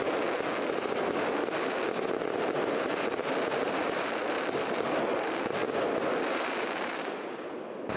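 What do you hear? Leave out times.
Fireworks cakes firing a dense, continuous string of shots and star bursts with crackle.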